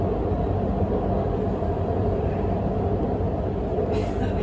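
Guangzhou Metro Line 7 train running through the tunnel, heard from inside the car as a steady low rumble and hum. A brief hissing rattle comes about three and a half seconds in.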